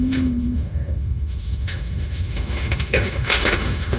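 Disposable gloves being pulled on by hand: faint rustling of the glove material, with a few quick snaps a little after three seconds in.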